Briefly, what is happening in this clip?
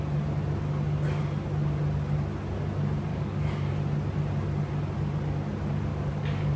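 Window air conditioner running with a steady low hum.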